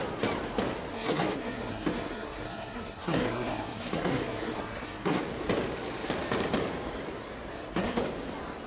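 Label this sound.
fireworks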